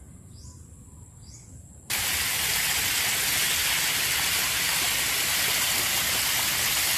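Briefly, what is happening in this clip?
A low rumble.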